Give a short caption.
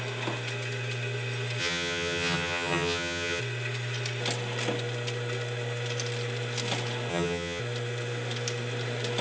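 Cozzoli FSV50 vial filling and stoppering monoblock running: a steady low hum with a continual patter of small mechanical clicks and ticks from the feeding and stoppering mechanisms.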